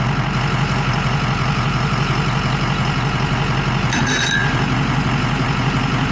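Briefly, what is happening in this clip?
Pickup truck engine idling steadily.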